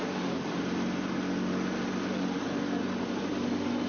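Motorboat engine running steadily, heard from on board, with a steady low hum over a constant rushing hiss.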